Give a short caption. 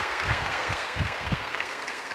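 Audience applauding.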